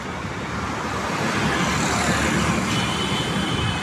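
Road traffic noise: a passing vehicle's rumble grows louder through the middle and eases off near the end.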